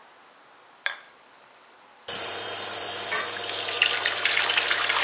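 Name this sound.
pouring water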